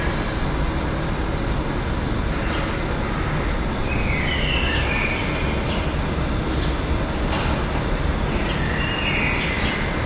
Rue Verte, Schaerbeek, Belgique - Silent City : sunrise
From a window 2nd floor. Zoom H6. Early in the morning when the sun came up. 4th weeks of lockdown.
Région de Bruxelles-Capitale - Brussels Hoofdstedelijk Gewest, België - Belgique - Belgien, April 2020